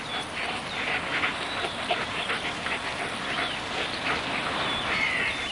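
Wolf cubs whining and yelping in short, high squeaks. Near the end a louder, harsher outburst of snarling comes in.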